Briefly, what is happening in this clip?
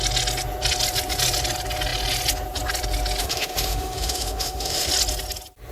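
Sandpaper rubbed by hand on a carved wooden lure body: a run of faint, quick scratching strokes over a steady low hum.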